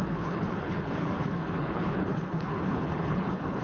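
A car travelling on a city road, heard from inside: a steady low engine drone over road noise.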